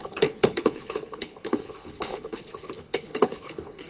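Spiced guava pieces shaken inside a closed aluminium tin, knocking against its walls and lid in a quick, uneven run of thuds, about three a second.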